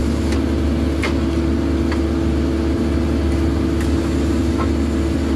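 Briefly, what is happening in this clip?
Ditch Witch JT24 directional drill's diesel engine running steadily under load as it drives the drill rod, with a few faint clicks.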